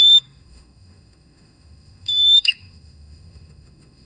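Ashy tailorbird giving two short, piercing calls about two seconds apart, each a steady high note. The second call ends with a sharp extra note.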